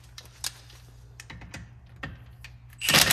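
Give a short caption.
Scattered light clicks and knocks over a low steady hum.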